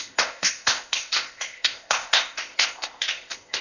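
Two people playing a fast hand-clapping game: sharp, even hand claps and palm-to-palm slaps, about four a second, kept up without a break.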